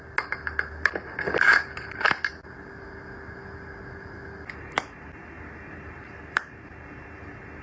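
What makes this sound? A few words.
plastic wrapping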